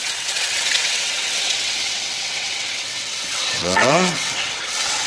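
Steady sizzling of minced beef, onions and chilis frying in a pot.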